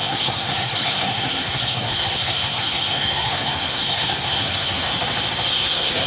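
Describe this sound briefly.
Belt-driven band sawmill running steadily as the blade cuts teak planks: a constant machine hum under a high hiss of the blade in the wood.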